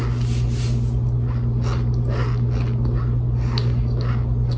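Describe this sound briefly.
Raw cornstarch being chewed close to the microphone.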